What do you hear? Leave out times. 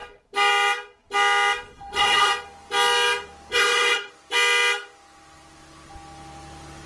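Car horns sounding as anti-theft alarms.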